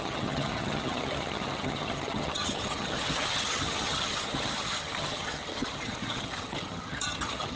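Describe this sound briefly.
Elephant foot yam stalks sizzling as they stir-fry in a wok, with occasional clicks and scrapes of the spatula against the pan.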